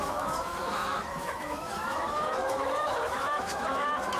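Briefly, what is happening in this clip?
A large flock of laying hens clucking and calling all at once, a continuous dense chatter of many overlapping calls.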